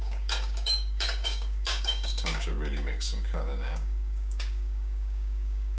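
A quick run of light clinks with a short, high ring, painting tools knocking against glass, followed by a brief low mumble from a voice.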